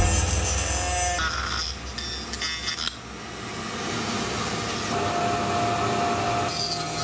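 Small high-speed rotary tool with a thin cutting disc, grinding into a coconut shell. In the second half a steady high whine holds.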